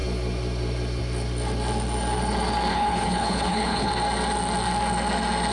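Bench grinder running with a steady motor hum, a small part held by hand against its grinding wheel. A higher grinding whine comes in about one and a half seconds in and is strongest around the middle.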